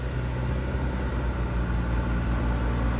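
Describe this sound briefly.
Land Rover Defender's engine running steadily under load as it crawls up a rutted sand track, growing louder as it comes closer.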